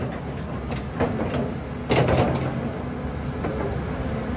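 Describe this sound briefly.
Caterpillar 320D hydraulic excavator running, with its boom being worked.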